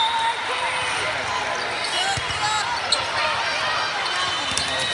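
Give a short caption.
Hubbub of a large volleyball hall: many overlapping voices of players and spectators, volleyballs being hit and bouncing, and several short whistle blasts from referees on the courts around.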